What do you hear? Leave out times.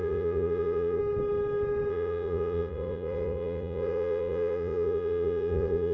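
Car horns held down in long continuous blasts: one steady horn sounding almost throughout.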